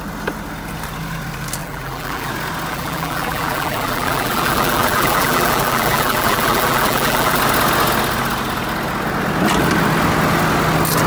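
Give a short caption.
Ford 6.7 L Power Stroke V8 turbodiesel idling steadily.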